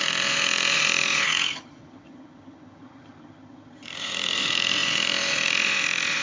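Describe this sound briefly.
Power-assisted engraving handpiece buzzing as its graver cuts scroll lines into a steel rifle grip cap.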